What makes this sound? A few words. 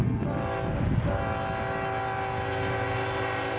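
train horn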